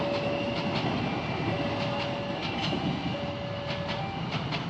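Passenger coaches of an express train rolling past, steel wheels clicking in pairs over the rail joints over a steady rolling rumble that eases slightly as the last coach draws away. A steady tone sounds three times, each for just under a second.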